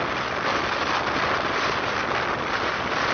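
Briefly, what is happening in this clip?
Steady road noise from a vehicle driving along a paved street: an even hiss of tyres and air.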